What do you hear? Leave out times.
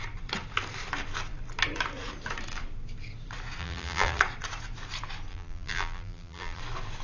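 Hands handling servo wires and a receiver inside a foam model-jet fuselage: irregular rustling, rubbing and small clicks, over a steady low hum.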